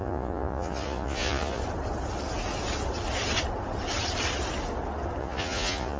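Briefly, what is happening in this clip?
Sleeping bag fabric rustling and swishing as it is spread out and pulled into place by hand: several short swishes.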